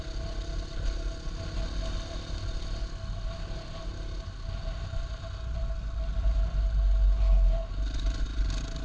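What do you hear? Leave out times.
KTM EXC-F 450 trail bike's single-cylinder four-stroke engine running while riding, its note rising and falling as the throttle varies.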